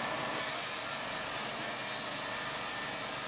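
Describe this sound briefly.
TimberKing B-20 portable bandsaw mill running and sawing a walnut log.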